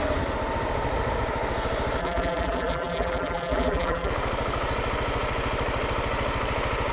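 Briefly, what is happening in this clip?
KTM 690 Enduro R's single-cylinder engine running, heard with wind on the helmet-camera microphone.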